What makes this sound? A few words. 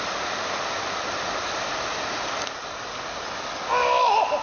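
ambience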